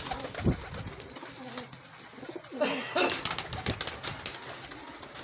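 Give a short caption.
A flock of Kasuri pigeons cooing, several low coos, with bursts of wing flapping and scuffling.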